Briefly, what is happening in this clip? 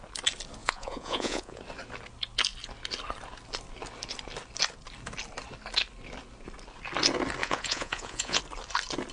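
Close-miked eating of cat's eye sea snails: many small irregular clicks and crunches from the shells being handled and the meat being bitten and chewed, with a few louder wet mouth sounds now and then.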